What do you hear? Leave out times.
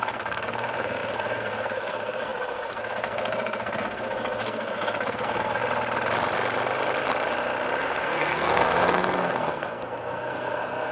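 A few light clicks and knocks.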